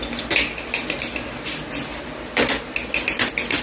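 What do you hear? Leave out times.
Small plastic model-kit parts clicking and clacking as they are handled and fitted together.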